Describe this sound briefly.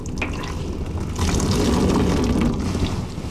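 A large car-wash sponge soaked in soapy water and foaming powder cleanser being squeezed by gloved hands.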